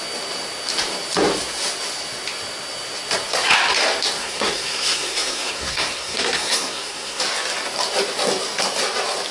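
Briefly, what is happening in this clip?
A dog and a cat scuffling around a cardboard box on a tile floor: irregular clicks, taps and scrapes of claws and paws on the tiles and of the box being batted and nudged.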